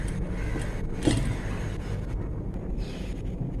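Gas stove burner running under a covered pan of coconut cream being brought to a boil: a steady low rumble, with one faint tap about a second in.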